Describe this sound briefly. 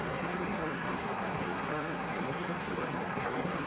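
Brazing torch flame hissing steadily as the copper pipe joints of a window AC cooling coil's header are brazed.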